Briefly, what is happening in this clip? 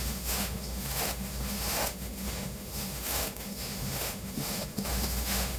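Dried laver (gim) being handled and crumbled: soft, crisp rustling and crackling in irregular strokes, with two short pauses, over a faint steady hum.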